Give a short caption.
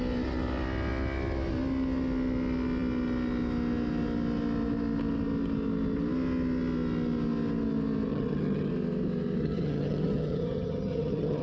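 2020 Kawasaki Ninja 400's parallel-twin engine from the rider's seat.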